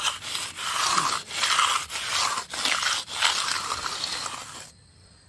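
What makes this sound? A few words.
concrete edger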